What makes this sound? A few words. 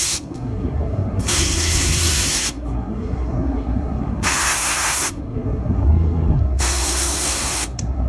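airbrush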